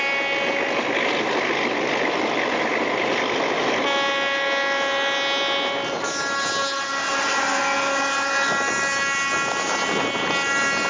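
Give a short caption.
Train running, heard from an open carriage window: steady rolling noise.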